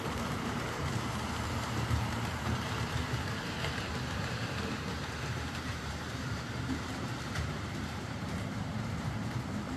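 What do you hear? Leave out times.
OO gauge model trains running on a layout: a steady whir of small electric motors and wheels rolling along the track.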